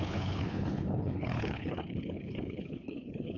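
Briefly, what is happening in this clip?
Solis tractor's diesel engine running under load as it drags a leveler through a flooded paddy field on cage wheels.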